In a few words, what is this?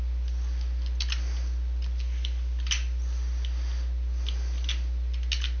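computer keyboard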